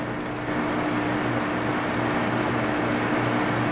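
Steady low electrical hum with a faint even hiss, the background noise of the narration recording. The 8mm film itself carries no sound.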